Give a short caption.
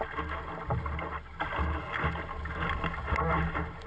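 Choppy water slapping and splashing against the hull of an Optimist sailing dinghy under way, with wind buffeting the microphone and frequent short knocks.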